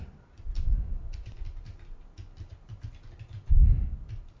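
Computer keyboard keys clicking in a quick, uneven run of keystrokes as code is typed. Two dull low thumps are heard under the typing, one about a second in and a louder one near the end.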